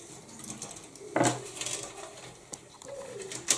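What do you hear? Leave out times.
Grey plastic model-kit sprues being handled and moved about: rustling with several sharp plastic clicks and knocks.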